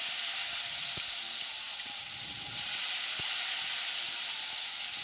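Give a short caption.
Kremes batter of rice flour, tapioca and egg frying in hot oil in a pan: a steady, even sizzle, with a few faint ticks.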